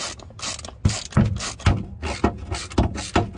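Socket ratchet on a long extension clicking in repeated short runs, a couple a second, as the lift pump's mounting bolts are run into the engine block.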